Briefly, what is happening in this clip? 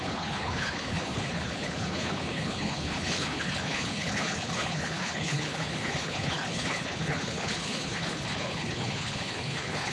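Freight cars of a Southern Pacific train rolling past close by: a steady loud rumble of steel wheels on rail, with a rapid clatter of clicks as the wheels cross rail joints.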